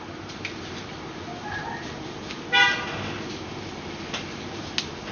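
Scissors snipping a ribbon near the start, with a few faint clicks, over a steady low hum. About halfway through comes one brief horn-like toot, the loudest sound.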